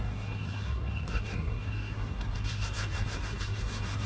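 Saw-toothed knife sawing through a raw marlin loin in rasping strokes, about five a second, starting a couple of seconds in, over a steady low mechanical hum.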